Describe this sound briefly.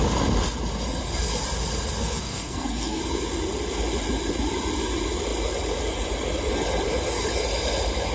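Garden hose spray nozzle running water at full flow into a grease-clogged PVC drain pipe, flushing the line, with water splashing back out of the pipe onto the ground.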